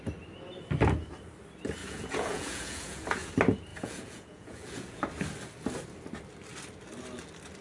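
Handling noises from unpacking a cardboard box: a heavy thump about half a second in, then rustling of cardboard and plastic wrapping and a few sharp knocks as a coiled cable is lifted out.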